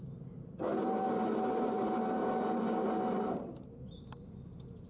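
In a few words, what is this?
bow thruster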